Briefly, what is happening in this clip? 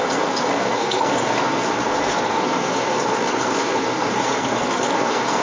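Water trickling and dripping steadily in a fish tank, with many small quick splashes.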